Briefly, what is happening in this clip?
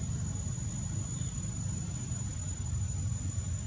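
Steady outdoor ambience: a continuous high-pitched insect drone, with an even low rumble beneath it.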